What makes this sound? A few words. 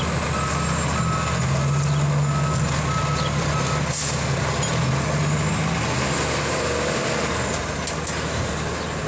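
truck engine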